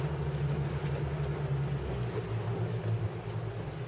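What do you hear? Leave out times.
Inflatable boat's motor running steadily under way, with water and wind noise.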